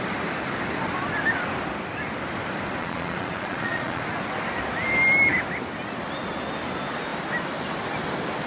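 Ocean surf breaking and washing over the sand in a steady rush, with a brief high cry about halfway through.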